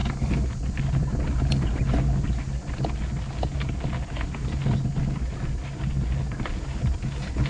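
Mountain bike climbing a rocky dirt trail: tyres rolling over gravel and stones with frequent small clicks and rattles, over a steady low rumble of wind on the microphone.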